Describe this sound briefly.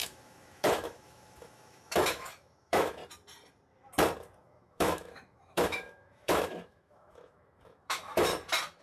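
Cleaver chopping a roast chicken into pieces on a cutting board.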